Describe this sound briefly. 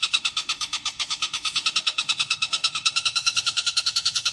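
Oriental dollarbird (tengkek buto) giving a long, continuous rapid chattering rattle.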